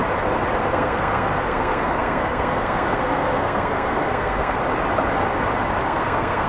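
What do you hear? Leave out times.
Steady, even hiss of background noise with a faint steady hum.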